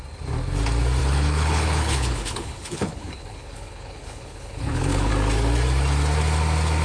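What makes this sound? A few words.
diesel engine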